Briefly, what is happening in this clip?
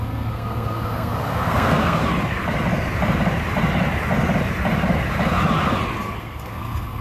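Amtrak Acela high-speed trainset passing close at speed.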